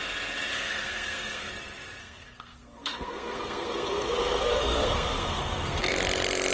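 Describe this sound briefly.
Wood lathe spinning a wood-and-resin blank while hand-held turning tools, including a carbide-tipped tool, cut into it: a steady scraping hiss over the lathe's running hum, broken by a few brief drops.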